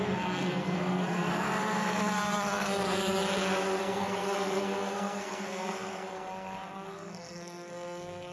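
A pack of mini stock race cars running on a dirt oval, several engines heard at once as they pass close by. They get louder to a peak about two to three seconds in, then fade away down the track.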